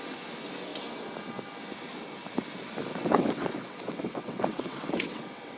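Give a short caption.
Scattered metallic rattles, clinks and knocks from a hand chain hoist and its chain, with scrapes as the bare VW chassis is moved out from under the hoisted body.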